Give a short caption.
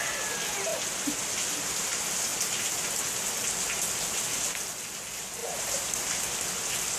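Heavy rain falling on wet pavement and a parked car, a steady hiss.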